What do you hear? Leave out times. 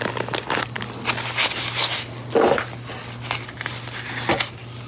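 Irregular crinkling of a plastic zip-top bag and crackling of crunchy slime squeezed by hands in nitrile gloves, with several sharp taps and clicks on plastic scattered through.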